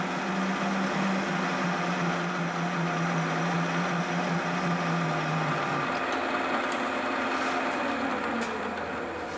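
Vertical milling machine running a face-mill cutter across the side of a cast cylinder block, a steady machine hum with cutting noise. The strongest low tone drops away about five and a half seconds in and the sound eases near the end.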